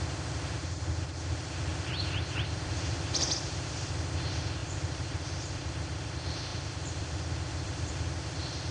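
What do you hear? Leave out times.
Forest ambience: a steady background hiss with scattered high bird chirps.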